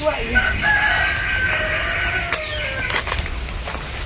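A bird's long drawn-out call, held for about two seconds and falling slightly at the end, with a brief voice at the start.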